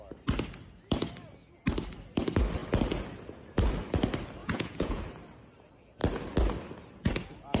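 "Ghost" 200-shot consumer firework cake firing: a rapid, irregular string of sharp bangs as shells launch and burst. It starts about half a second in, with a brief lull around six seconds before the shots pick up again.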